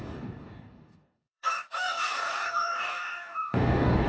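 A rooster crowing once over dead silence: a short opening note, then a long held call that falls slightly over about two seconds. Near the end it gives way abruptly to steady outdoor noise.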